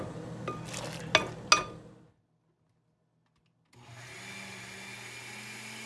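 A few sharp knocks and clatter of kitchenware over a low hum, then an Oster countertop blender running steadily for about three seconds, puréeing cooked beans with a little of their broth, before it cuts off abruptly.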